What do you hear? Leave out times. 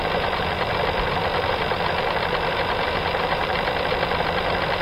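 A sanding sponge rubbing continuously against a small plastic model-kit part, a steady scratchy rubbing with no pauses.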